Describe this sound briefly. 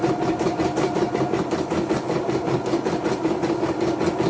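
YOKO portable computerized embroidery machine stitching a design: a rapid, even run of needle strokes over the steady hum of its drive. A faint tone beneath it steps in pitch a few times.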